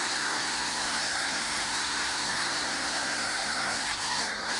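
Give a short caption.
GEPRC Cinelog 35 cinewhoop quadcopter's brushless motors and ducted propellers whining, the pitch rising and falling with the throttle.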